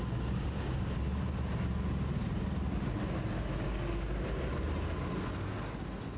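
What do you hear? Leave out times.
Road traffic crossing the tracks.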